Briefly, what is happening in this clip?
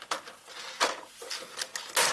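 Screwdriver turning screws in the plastic base of an old office telephone, with irregular clicks, taps and rattles of the plastic housing being handled and shifted on a wooden table.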